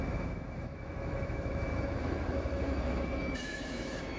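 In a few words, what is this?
passenger train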